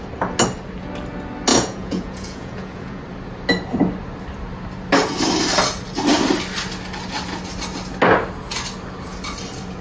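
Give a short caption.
Dishes and utensils clinking and clattering in scattered bursts as cat food is dished out.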